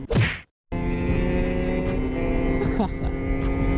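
A short swish and a brief dropout less than a second in, then a stock 50cc two-stroke motorbike engine running at a steady cruising speed, with wind and road noise.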